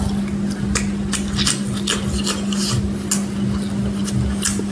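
A person chewing food, with irregular wet mouth clicks and smacks several times a second, over a steady low hum.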